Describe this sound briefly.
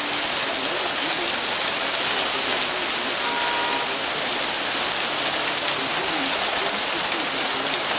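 Heavy rain mixed with hail pelting pavement: a steady, dense hiss.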